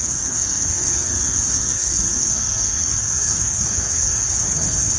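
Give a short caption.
Steady, high-pitched chorus of insects trilling continuously over a faint low rumble.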